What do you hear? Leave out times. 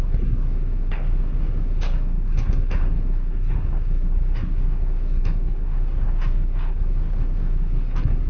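GE Spacemaker DSKS333E clothes dryer running, a steady low hum from the motor and turning drum. Over it come irregular sharp clicks and scrapes as a jeans button and zipper catch on the metal drum.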